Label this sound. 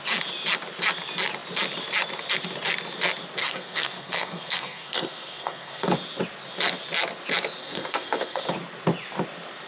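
screwdriver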